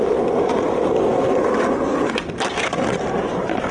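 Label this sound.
skateboard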